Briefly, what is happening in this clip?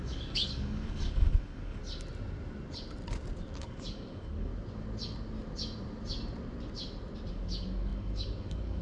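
Eurasian tree sparrows chirping.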